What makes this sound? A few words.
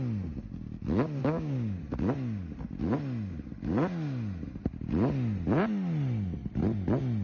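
motorcycle exhaust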